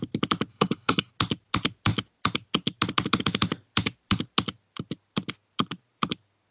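Computer keyboard keys tapped rapidly, about five or six presses a second, skipping forward through presentation slides. The tapping thins out and stops near the end.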